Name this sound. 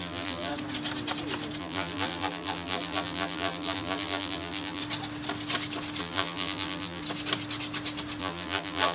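scraping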